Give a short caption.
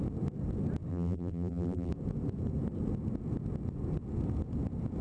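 Steady low engine and airflow noise inside the cabin of an Airbus A321 climbing after takeoff, unchanging throughout.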